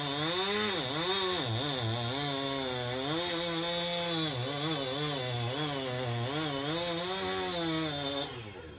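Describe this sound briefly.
A low steady hum.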